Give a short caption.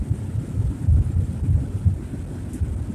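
Boeing 737 landing roll heard from inside the cabin.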